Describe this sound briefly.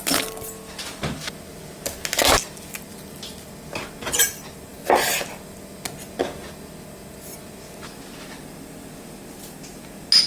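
Chopped onion, garlic cloves and spoonfuls of ground spice dropping into a glass mixing bowl, and a measuring spoon knocking against its rim. The result is a series of separate sharp clinks and knocks, a few with a short glassy ring, spaced by quiet stretches.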